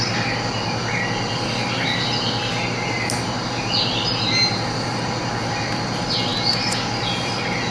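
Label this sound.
cards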